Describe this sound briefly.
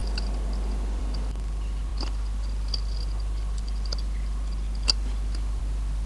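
Small handling sounds from fitting the tiny plastic and metal parts and ribbon cable of a DJI Mavic Pro gimbal.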